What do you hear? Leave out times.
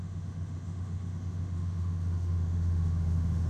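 1985 GMC K3500 pickup with a 502 big-block V8 driving by.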